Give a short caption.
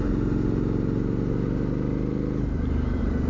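Suzuki V-Strom 1050XT's V-twin engine pulling away and accelerating up through the gears.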